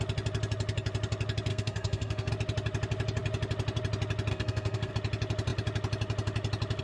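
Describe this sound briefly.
Engine of a small motorized outrigger boat (bangka) running steadily underway, a fast even putter.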